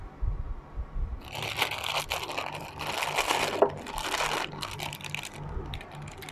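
Soft low thumps, then a thin plastic bag crinkling in several bursts as pickled papaya is squeezed out of it.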